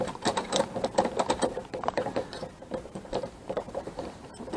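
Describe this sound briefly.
Just-repaired door lock clicking as its lever handle is worked, the latch moving in and out.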